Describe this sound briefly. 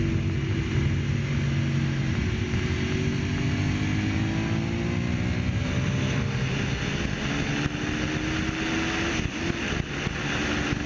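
Ducati 1098's L-twin engine running hard, its pitch rising and falling again and again as the rider accelerates, shifts and shuts off.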